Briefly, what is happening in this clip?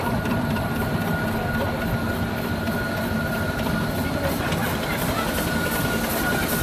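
Romulus-type miniature steam locomotive running steadily.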